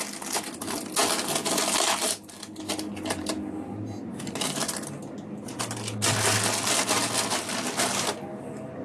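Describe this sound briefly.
Clear plastic packaging bag crinkling and rustling as it is handled and opened, mixed with many sharp clicks and taps as the sun shade's strips and rails are moved about. It comes and goes in busy stretches with short quieter gaps.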